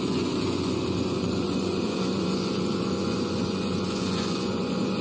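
Cobbler's finishing machine running steadily, a steady hum as its spinning buffing wheel polishes the wax-coated toe of a leather oxford shoe.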